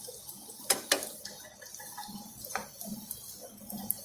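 Chicken balls deep-frying in hot oil in a wok: a steady sizzle with scattered small crackles. Two sharp clicks about a second in, with a smaller one a little later, from the slotted spoon knocking against the pan.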